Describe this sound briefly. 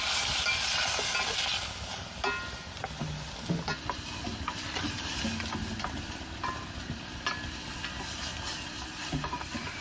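Wooden chopsticks stirring and clicking against a metal pot over a wood fire, with the pot sizzling.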